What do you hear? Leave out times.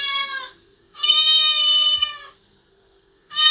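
Cat meowing.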